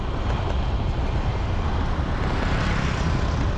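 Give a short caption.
Steady road traffic and vehicle noise with a heavy low rumble.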